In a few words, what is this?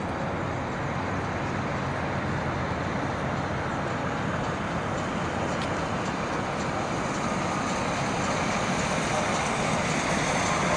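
steam train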